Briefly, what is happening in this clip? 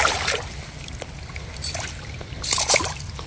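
Water splashing in a few short bursts.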